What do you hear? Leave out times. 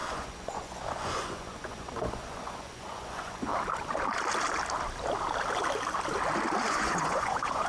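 Kayak paddle strokes.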